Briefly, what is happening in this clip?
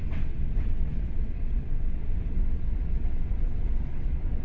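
ER2 electric multiple unit running: a steady low rumble, with a few faint clicks.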